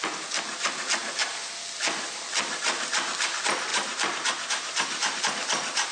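Chef's knife chopping fresh herbs on a wooden cutting board: the blade knocks on the board, a few spaced strokes at first, then a quick even run of about four a second.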